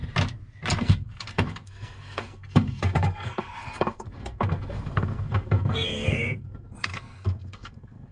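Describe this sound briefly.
Cordless drill/driver driving screws in short runs to mount a battery charger, amid many knocks and clicks from handling the tool and the screws.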